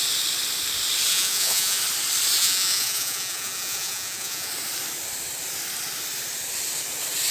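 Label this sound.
sprayer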